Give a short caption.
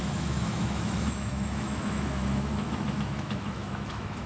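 Caterpillar skid steer loader's diesel engine running steadily as the machine drives.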